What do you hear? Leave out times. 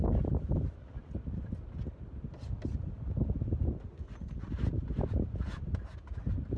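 Strong, gusty wind buffeting the microphone.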